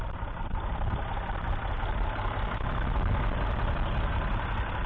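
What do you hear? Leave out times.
1971 Massey Ferguson 135's 2.5-litre three-cylinder diesel engine running, heard up close.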